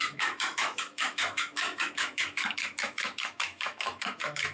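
Egg being beaten with a metal spoon in a ceramic bowl: the spoon clicks against the bowl quickly and evenly, about six times a second, then stops abruptly near the end.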